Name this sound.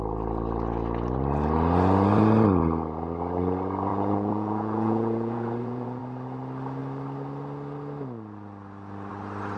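car engine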